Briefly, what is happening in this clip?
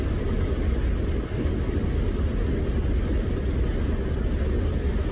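1987 Chevrolet Caprice cruising at highway speed: a steady low engine and road drone heard from inside the cabin.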